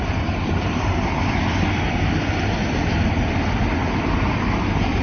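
Steady outdoor ambience of road traffic: an even, low rumble with no distinct events.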